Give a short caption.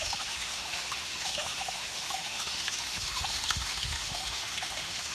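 Water trickling and splashing steadily as it pours from pipe outlets into a garden pond's bog filter, with a few dull low thumps.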